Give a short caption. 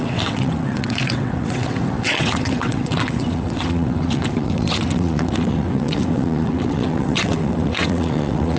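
Handling noise from a handheld phone jostled against clothing while walking: scattered sharp clicks and crackles.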